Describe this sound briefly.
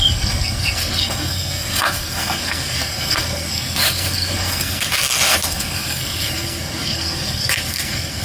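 Chickens clucking and cheeping.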